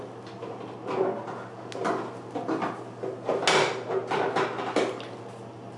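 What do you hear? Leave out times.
A toddler drumming with a plastic toy shovel in an empty bathtub.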